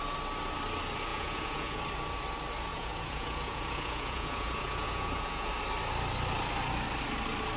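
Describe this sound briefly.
Carpet steam-cleaning (hot water extraction) machine running steadily, a rushing vacuum noise with a thin steady whine over a low hum that comes and goes.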